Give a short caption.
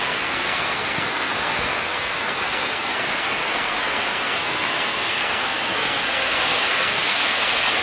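Skógafoss waterfall's steady rushing roar of falling water.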